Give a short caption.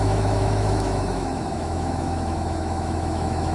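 Diesel engine of a tracked Bobcat skid steer idling steadily.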